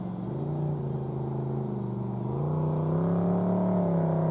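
An engine running, its pitch rising and holding higher for a couple of seconds, then dropping back near the end.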